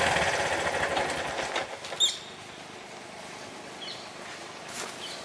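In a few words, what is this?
auto-rickshaw engine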